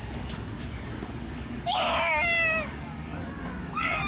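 A child's high-pitched call, just under a second long, about halfway through, its pitch stepping down once, over steady low background noise.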